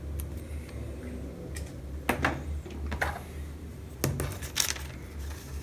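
A few light clicks and paper rustles from handling a torn paper page on a countertop, scattered through the middle seconds, over a steady low hum.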